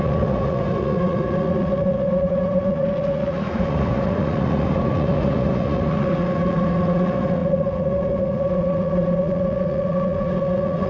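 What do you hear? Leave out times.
FPV quadcopter's brushless motors and propellers whining at a steady, high pitch under cruising throttle, over the rush of air.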